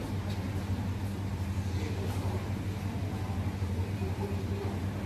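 Live seafood tank's aeration pump humming steadily, with air bubbling through the water as a constant hiss.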